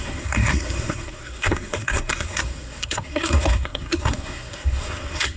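Irregular metallic clinks and knocks of small scrap-metal pieces being picked up and handled, a couple of sharp hits every second.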